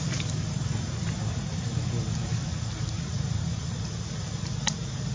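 Insects droning in one steady high-pitched tone over a steady low rumble, with a single sharp click near the end.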